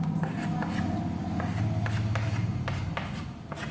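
Writing on a board: a quick run of short scratching strokes and taps, several a second, over a low steady hum.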